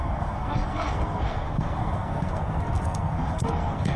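Footballs being kicked: three sharp thuds, near the start, about two seconds in and near the end, the last the loudest, over a steady outdoor background hiss.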